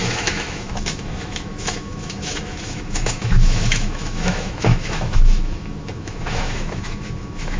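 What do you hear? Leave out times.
Prizm baseball cards handled and sorted by hand on a table.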